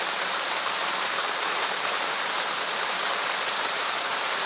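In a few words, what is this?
rain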